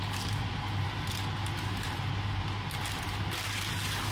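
Baking paper crinkling as it is peeled off a freshly baked loaf: a few short crackles, then a longer rustle about three and a half seconds in.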